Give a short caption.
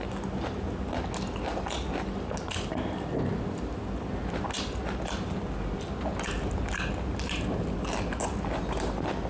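Close-miked eating sounds of a person chewing and biting into whole fried fish eaten by hand, with frequent sharp, irregular mouth clicks and crunches.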